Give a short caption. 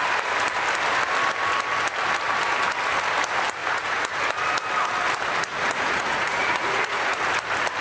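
A large crowd applauding: dense, steady clapping that does not let up, a standing ovation.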